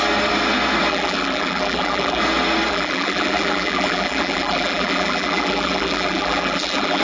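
Steady hiss and low hum of an old home-video recording, with a faint click about four seconds in.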